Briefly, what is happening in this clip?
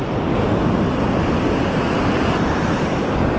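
Ocean surf breaking and washing up a sandy beach, a continuous rushing that swells and eases, with wind buffeting the microphone.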